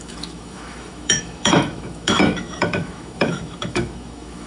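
A fork clinking against a plate about nine times at an irregular pace, from about a second in until about four seconds in, as chicken meat is picked off the bones.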